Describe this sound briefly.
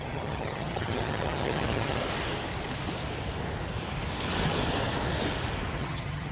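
Small waves washing up a sandy beach, a steady surf wash that swells and eases, with wind buffeting the microphone.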